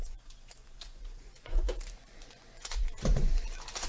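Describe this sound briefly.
Foil wrapper of a trading-card pack crinkling and tearing as it is ripped open.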